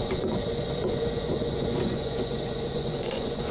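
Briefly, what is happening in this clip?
Scattered clicks and knocks of metal clamps being handled and adjusted on a wooden workbench, over a steady background hum.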